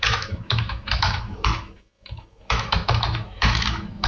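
Typing on a computer keyboard: quick runs of keystrokes, with a short pause a little before halfway.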